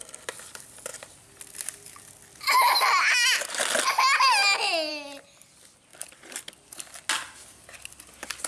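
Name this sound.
child laughter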